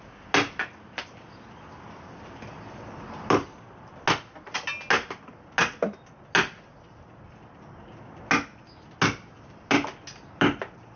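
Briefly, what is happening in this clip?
Axe chopping into a very dry, seasoned Osage orange branch on a chopping block.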